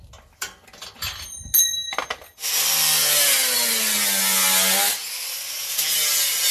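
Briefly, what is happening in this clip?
Clicks and a ringing metallic clink from a key working a rim lock on a steel gate.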